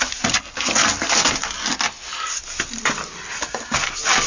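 Irregular crunching footsteps and scuffs on loose rock and gravel, about two a second.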